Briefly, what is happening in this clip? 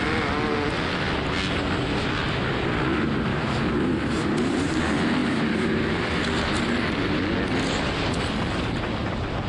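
Motocross dirt bike engines at race throttle, heard close up from the rider's own bike, rising and falling in pitch through gear changes. Several other bikes run close by in the pack.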